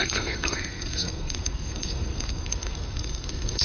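A man's soft, low voice trailing off at the very start and returning briefly near the end, with scattered faint clicks in between.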